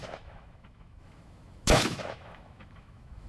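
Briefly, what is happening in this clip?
DPMS AR-15 rifle in .223 fired in slow, single aimed shots.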